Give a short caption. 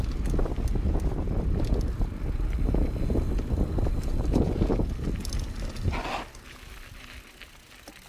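Dartmoor Primal hardtail mountain bike ridden fast down a dirt forest trail: tyre noise on the dirt, rattles and knocks from the bike over bumps, and wind buffeting the camera microphone.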